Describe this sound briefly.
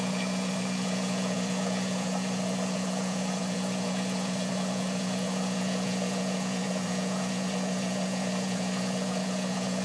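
Water pump of a turtle tank running: a steady low hum over an even hiss, unchanging throughout.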